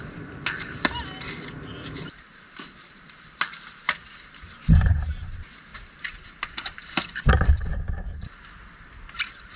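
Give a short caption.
Field hockey training shots on goal.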